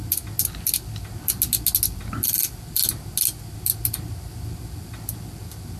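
The unidirectional rotating dive bezel of a Seiko Tuna being turned by hand, giving a run of faint clicks at uneven spacing, mostly in the first four seconds.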